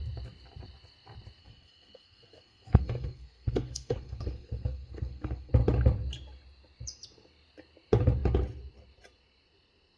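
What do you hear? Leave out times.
A flathead screwdriver working rusty slotted screws out of an old corroded brass hinge: scattered sharp clicks and knocks, with several longer grinding stretches as the screws turn. A steady high cricket chirping runs underneath.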